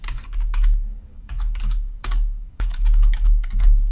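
Typing on a computer keyboard: irregular keystrokes, with a low rumble underneath.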